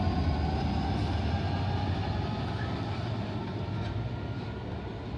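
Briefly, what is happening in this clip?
Class 66 diesel locomotive pulling away under power: the deep throb of its EMD two-stroke V12 with a whine that rises in pitch as it gathers speed.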